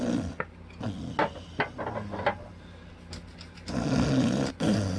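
Cloth rag scrubbing along a rosewood guitar fretboard in bursts of rubbing strokes, cleaning grime off the wood beside the frets. A few sharp clicks or knocks in the middle, the loudest about a second in.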